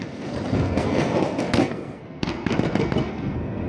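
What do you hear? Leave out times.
Fireworks going off all around: a continuous din of crackling and distant bangs, with many sharp, louder bangs throughout.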